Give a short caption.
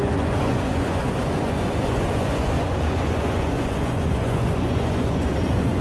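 Freight cars of a Norfolk Southern manifest train, boxcars and autoracks, rolling steadily past close by: loud, even wheel-on-rail noise from the passing cars.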